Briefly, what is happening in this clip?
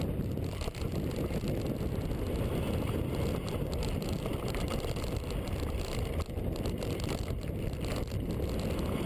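Mountain bike's knobby tyres rolling fast over a snow-covered, stony trail, with a steady rush of wind on the microphone and frequent small knocks and rattles from the bumps.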